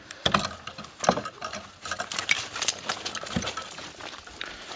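Steel chain of a tethered dog clinking and rattling irregularly as the dogs move about.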